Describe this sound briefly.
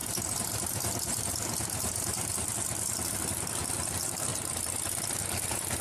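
1941 Willys drag car's engine revving hard through a burnout.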